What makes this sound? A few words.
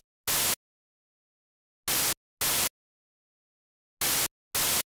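static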